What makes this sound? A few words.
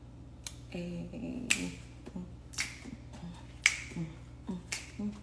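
snaps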